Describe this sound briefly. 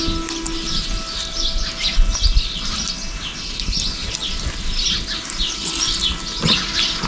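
A flock of small birds chirping continuously, with quick overlapping chirps, and one sharp knock late on.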